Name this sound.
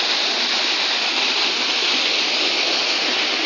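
water mill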